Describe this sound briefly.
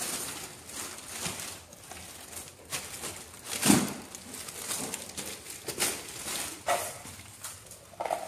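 Plastic bubble wrap crinkling and crackling as dogs paw and bite at it, with irregular sharp snaps.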